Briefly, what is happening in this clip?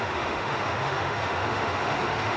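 Sanriku Railway 36-series diesel railcar's engine idling steadily.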